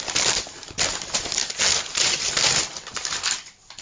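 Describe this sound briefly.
Plastic courier bag being torn open and crumpled by hand.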